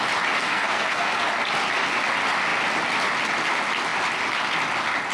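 Audience applauding steadily, dense hand-clapping that eases off slightly near the end.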